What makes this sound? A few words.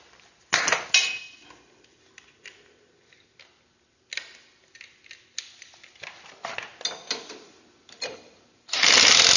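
impact driver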